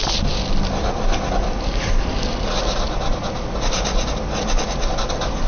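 Broad chisel tip of an ArtX alcohol marker dabbing and stroking on sketchbook paper, a faint scratching of felt on paper in several short strokes as small flower petals are laid down.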